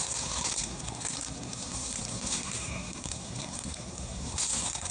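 Tall grass blades rustling and crackling as a baby monkey pushes and climbs through them, in bursts near the start, about a second in, and again near the end.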